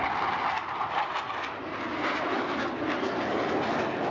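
Fighter jet's engines running loud as it flies past trailing smoke: a steady jet noise with many short crackles through it.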